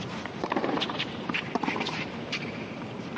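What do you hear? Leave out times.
Tennis rally on a hard court.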